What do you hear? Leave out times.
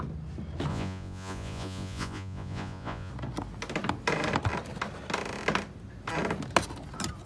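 Small clicks and rattles of hands working plastic parts and fitting wire connectors onto the dishwasher pump's terminals.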